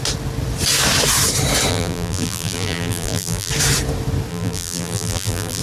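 Soft rustling and shuffling of clothing as a person shifts about on their feet, in a series of short swishes with a couple of light taps. A faint steady hum runs underneath.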